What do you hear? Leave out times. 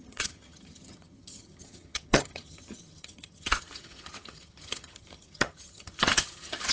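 Hands crushing and crumbling blocks of dyed gym chalk. Irregular sharp crunchy snaps come as the chunks break apart, with softer powdery crumbling between them.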